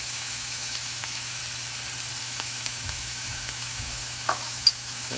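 Marinated chicken breast sizzling on a hot cast iron grill pan: a steady frying hiss with a few small pops, the sharpest about five seconds in.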